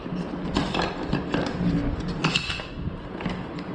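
Hollow carbon-fibre quadcopter arms being lifted out of a cardboard box and laid down on a cutting mat: a few light knocks and clatters, the loudest about two and a half seconds in.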